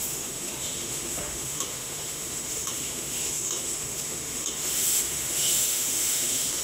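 Chicken braising in soy-sauce liquid in a pan, the sauce bubbling with a faint steady sizzling hiss. Four sharp pops come through the first five seconds, and the hiss swells a little after that.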